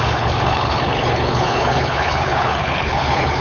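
Boeing B-17 Flying Fortress's four Wright R-1820 Cyclone radial engines running at low taxiing power, a steady low rumble with a fast pulsing beat from the propellers.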